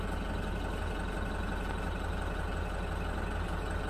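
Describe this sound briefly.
Steady low rumble of the minibus's diesel engine idling.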